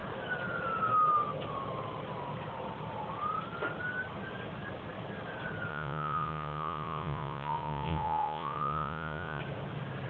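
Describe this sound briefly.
An emergency-vehicle siren wailing faintly.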